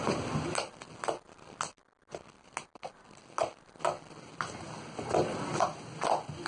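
A blob of mixed homemade slime squished and kneaded by hand, giving faint, irregular sharp clicks and pops, about a dozen over the span.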